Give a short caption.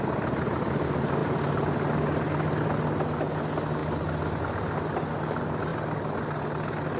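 English Electric Class 40 diesel locomotive powering away.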